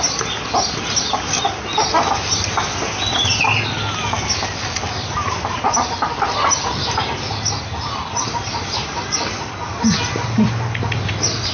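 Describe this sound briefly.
Chickens clucking and calling.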